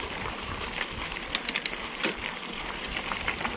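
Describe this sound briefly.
Mountain bike riding down a rough, rocky trail: a steady rumble of tyres and wind on the microphone.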